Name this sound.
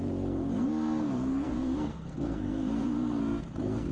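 motorcycle engine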